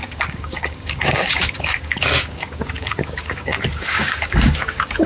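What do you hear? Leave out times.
A pug eating soft dessert from a bowl: a run of irregular wet smacks, licks and chewing clicks.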